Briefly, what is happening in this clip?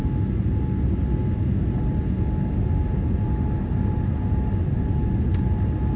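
Steady cabin roar of a Boeing 787-8 airliner's GEnx-1B turbofans and airflow, heard from inside the passenger cabin. A thin steady whine sits above the deep rumble.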